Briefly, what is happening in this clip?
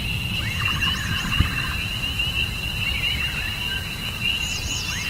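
Night-time forest ambience: crickets trilling steadily.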